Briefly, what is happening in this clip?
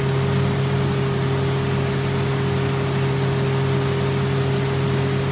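A motorboat's engine runs at a steady hum while water rushes past the hull.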